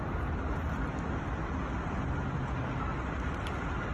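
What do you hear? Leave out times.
Steady noise of road traffic on a busy street, with car and bus engines, mixed with the rush of a swollen river running high after heavy rain.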